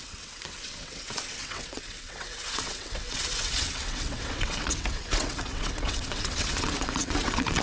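Mountain bike rolling down a leaf-covered dirt trail: tyres crunching and crackling through dry fallen leaves with small rattles from the bike, and wind rumbling on the helmet-mounted microphone. It gets louder about two and a half seconds in.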